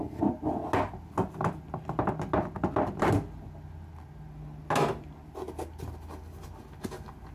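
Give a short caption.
Hands handling a diecast model's packaging, a cardboard sleeve and a tin case, turning it over.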